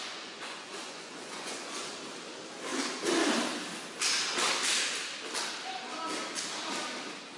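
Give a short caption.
Inline roller hockey play at the net.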